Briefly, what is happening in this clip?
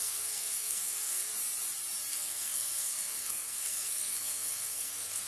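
Electric angle grinder with an abrasive disc grinding the cut edge of a sheet-steel panel, a steady high-pitched whine over a grinding rasp.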